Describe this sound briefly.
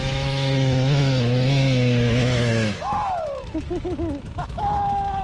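Husqvarna FX350 dirt bike's 350cc four-stroke single pulling at a steady, high engine speed up a hill climb.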